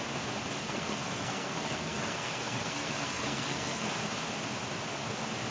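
Steady, even background hiss with no distinct knocks or clicks.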